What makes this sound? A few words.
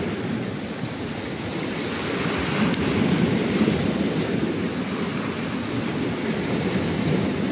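surf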